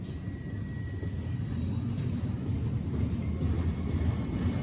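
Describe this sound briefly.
Double-stack intermodal freight train's well cars rolling past at close range: a steady low rumble of steel wheels on rail, growing gradually louder.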